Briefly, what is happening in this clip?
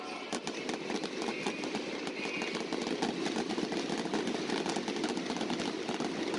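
Fireworks going off in a dense, continuous barrage of rapid pops and crackles over a steady rumble.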